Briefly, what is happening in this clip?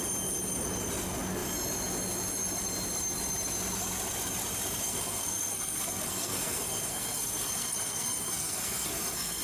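A diesel-locomotive-hauled passenger train pulls out past the platform.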